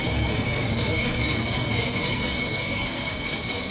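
Vertical cylinder boring machine running, its boring bar cutting inside an engine cylinder sleeve: a steady low hum with a steady high whine over it.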